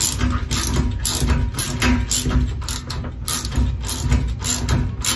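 Ratchet buckle on a tree stand strap being cranked by hand, a run of sharp ratcheting clicks about two to three a second that stops near the end.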